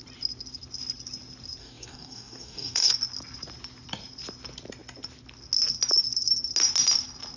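Teacup Yorkshire terrier puppies squeaking and whining in high voices while play-biting and wrestling, with a loud short squeal about two and a half seconds in and a louder run of squeals from about six seconds.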